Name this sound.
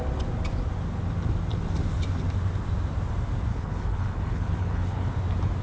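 train horn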